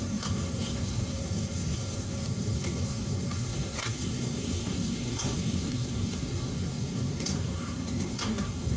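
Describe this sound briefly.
Abalone, scallop adductors and asparagus sizzling in butter on a steel teppanyaki griddle.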